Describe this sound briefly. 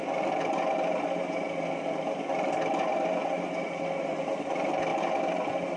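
Sound decoder in a Heljan O gauge Class 37 model, playing a Class 37's English Electric diesel engine idling through a large speaker.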